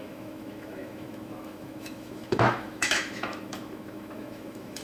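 A sharp click about halfway through, followed by a few lighter clicks: the small metal-and-plastic SIM card tray being worked out of a rugged smartphone by hand.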